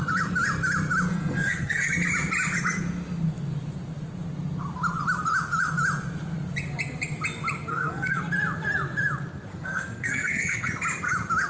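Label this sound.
bird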